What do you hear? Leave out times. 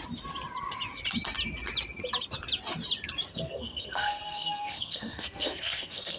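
Birds chirping faintly: many short, high calls overlapping one another, with a few soft clicks among them.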